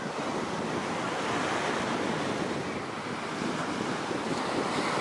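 Ocean surf breaking and washing up on the beach in a steady rush, with wind on the microphone.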